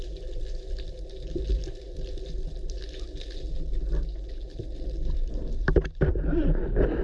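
Underwater recording of a steady engine hum with a constant low rumble. From about five and a half seconds in, irregular water sloshing and splashing against the camera grows louder as it nears the surface.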